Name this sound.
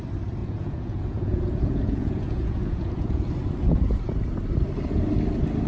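engine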